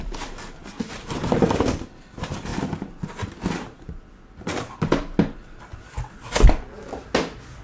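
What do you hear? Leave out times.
A corrugated cardboard case being opened and handled.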